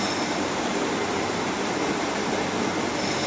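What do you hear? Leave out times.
Madrid Metro Serie 2000 electric train running into an underground station: a steady, loud rumble of wheels on rail.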